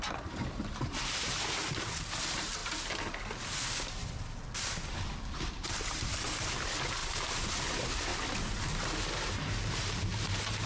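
Plastic rubbish bags rustling and crinkling, with scattered knocks and clatters, as a dumpster's rubbish is rummaged through for cans. A low steady hum comes in about nine and a half seconds in.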